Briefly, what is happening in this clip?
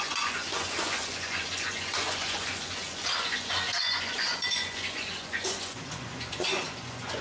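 Metal kitchen utensils clinking and knocking against a stainless steel tray and wire rack as freshly deep-fried chicken wings are lifted out and set down, in many short irregular strikes.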